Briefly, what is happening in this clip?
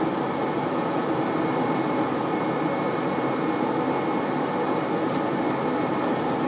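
Steady flight-deck noise of an airliner on approach with the gear down: an even rush of airflow and machinery hum, with a faint steady high whine over it.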